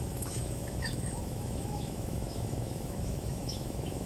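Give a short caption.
Outdoor background.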